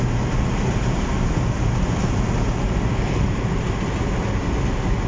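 Steady engine and road noise inside a moving vehicle's cabin: an even low rumble under a broad hiss, with no changes.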